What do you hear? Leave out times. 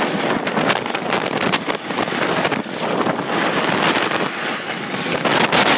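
Wind buffeting the microphone of a camera carried at speed down a snow run, mixed with the hiss and scrape of the rider's edges on the snow.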